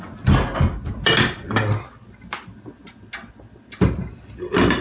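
Kitchen handling sounds: about five separate knocks and clatters of cookware and utensils, with a quiet gap in the middle.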